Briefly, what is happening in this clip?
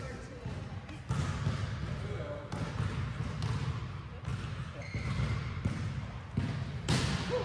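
Volleyball rally in a large gym.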